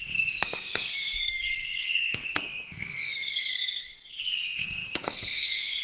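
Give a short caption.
Fireworks battery firing a rapid string of whistling shots: overlapping whistles, each falling in pitch as it burns, punctuated by sharp launch pops and cracks.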